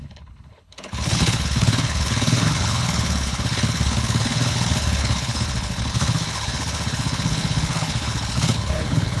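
1932 New Imperial Model 23 motorcycle's single-cylinder engine being kick-started. It catches suddenly a little under a second in and then runs steadily and loudly.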